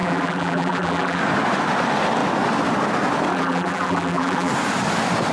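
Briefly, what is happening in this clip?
Steady outdoor city noise: a dense, even rush of traffic and wind.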